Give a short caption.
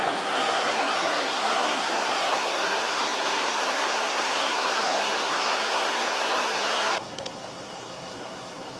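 Steady rush of the Vydra mountain river's flowing water.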